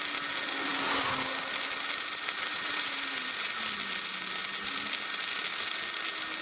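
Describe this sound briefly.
Electric arc welding on steel bar: a steady crackling sizzle from the arc.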